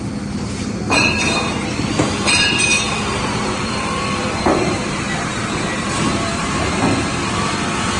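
Sheet-metal belt guard being handled and fitted over a mixer's pulley and belt: a few ringing metallic clanks, the sharpest about one, two and a half and four and a half seconds in, over a steady background rumble.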